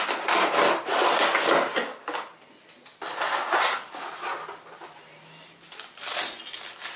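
Cardboard retail box and plastic packaging rubbing and rustling as a CPU tower cooler is unboxed: the cooler is slid out of its carton and lifted from its moulded plastic tray. The noise comes in three bursts with small clicks, and the first burst is the longest.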